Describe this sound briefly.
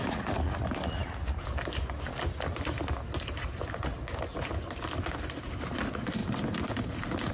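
Plastic bag of grub-killer granules crinkling and crackling as it is handled and opened.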